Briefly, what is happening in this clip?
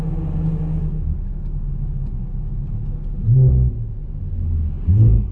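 Car driving on a city street.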